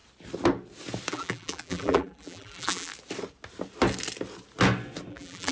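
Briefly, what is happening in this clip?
Thick pink slime being squeezed, pressed and pulled apart by hand.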